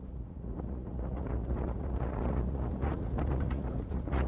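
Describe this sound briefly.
Alpine coaster sled running fast down its steel-tube rails: a continuous rumble and rattle from the track, mixed with wind buffeting the microphone.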